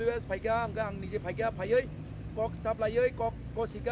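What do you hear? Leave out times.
A man speaking in a language other than English, over a steady low rumble of vehicles.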